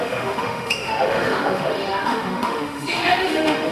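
Indistinct voices of several people talking in a large, echoing hall, with a couple of light knocks.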